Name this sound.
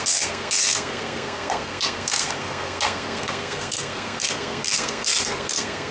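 ratchet wrench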